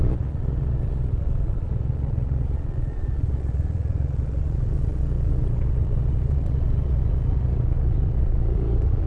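Yamaha Aerox 155 scooter's single-cylinder engine running steadily while riding, heard as an even low rumble.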